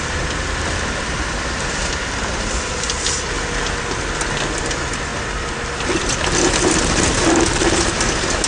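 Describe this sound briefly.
Car driving on a road, heard from inside: a steady low rumble of engine and tyres.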